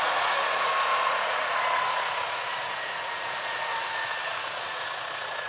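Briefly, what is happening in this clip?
MD 520N helicopter's turboshaft engine whining steadily over a loud rushing hiss.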